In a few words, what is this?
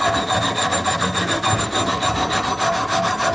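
abrasive rubbing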